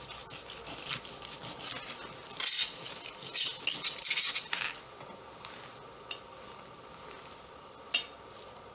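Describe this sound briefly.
Metal kebab skewers scraping against a knife blade as grilled meat chunks are pushed off onto a metal platter: a run of sharp scrapes and clinks.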